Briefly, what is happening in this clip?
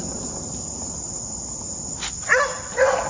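Insects droning steadily at a high pitch.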